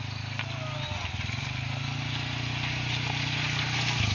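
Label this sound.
motorcycle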